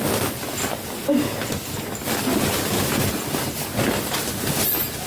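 Rustling and handling noises as plush Christmas toys are pulled out of a bag and turned over in the hands, irregular and crackly, with one sharper, louder noise about a second in.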